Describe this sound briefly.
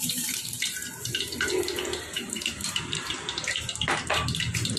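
Hot frying oil in a wok sizzling and crackling around a piece of deep-fried chicken as it is lifted out.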